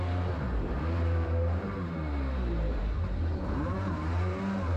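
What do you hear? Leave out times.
Supercharged mini jet boat engine running hard. Its pitch holds steady.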